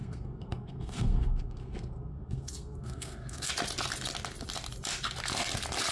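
Foil wrapper of a Pokémon TCG Paradox Rift booster pack crinkling and tearing as it is ripped open by hand, loud and crackly over the last three seconds. A soft thump about a second in.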